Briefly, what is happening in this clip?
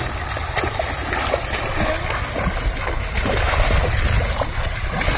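Water splashing and sloshing as people wade through a shallow pond and drag a net through it, with a low rumble throughout.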